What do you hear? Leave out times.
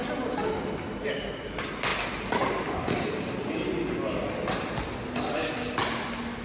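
Badminton rackets striking a shuttlecock back and forth in a rally: about half a dozen sharp cracks.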